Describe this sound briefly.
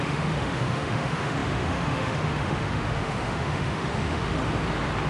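Steady wash of motor traffic from a main road, an even noise with no single vehicle standing out.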